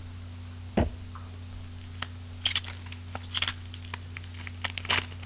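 Foil wrapper of an Upper Deck hockey card pack crinkling and tearing as it is opened, with cards being handled: scattered crackles and clicks, loudest about a second in and again near five and six seconds. A steady low hum sits underneath.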